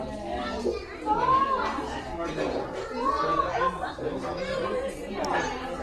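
Indistinct chatter of several people, children's voices among them, with a couple of high rising-and-falling calls about one and a half and three seconds in.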